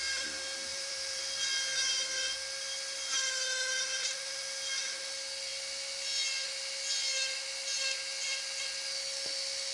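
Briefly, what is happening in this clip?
Dremel rotary tool running steadily through its flex-shaft handpiece, a high motor whine with the burr hissing as it grinds into the wood.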